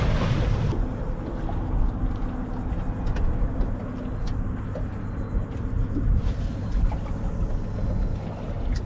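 Wind rumbling on the microphone by the water, with a faint steady hum underneath.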